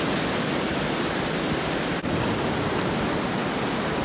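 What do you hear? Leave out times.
Surf breaking on a beach.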